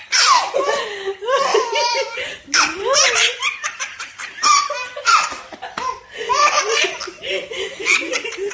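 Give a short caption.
A baby laughing hard in repeated bursts of high-pitched belly laughter, over and over.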